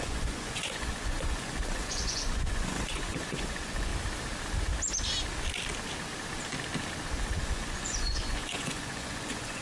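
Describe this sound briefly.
Blue jay pecking at seed on a wooden bird table.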